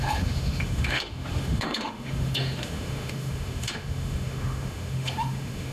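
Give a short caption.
Metal clicks and clacks of a Pat's Easy Change three-point quick-hitch hook as its spring latch and keeper are worked by hand: about half a dozen sharp clicks spread through, over a steady low hum.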